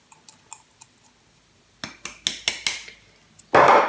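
Light clicks and clinks of a ceramic mug against a mixing bowl and the tabletop as powdered sugar is tipped in and the mug set down, with a quick cluster of sharp taps about two seconds in. A brief louder noise comes near the end.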